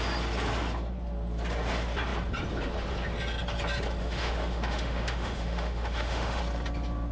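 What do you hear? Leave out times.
Yanmar mini excavator's diesel engine running steadily while its bucket crushes and scrapes crumpled sheet-steel scrap, packing it into a scrap trailer. The metal crunching comes in irregular bursts.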